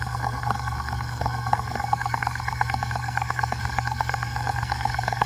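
Metal fidget spinner whirring on its bearing: a fast, fine, even rattle, with a low steady hum underneath.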